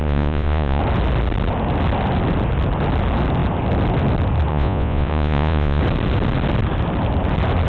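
Steady, loud rush of wind buffeting the microphone as a skier descends the slope, mixed with the skis sliding over the snow.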